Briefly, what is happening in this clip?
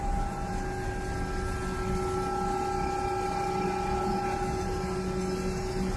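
Duvet quilting machinery running.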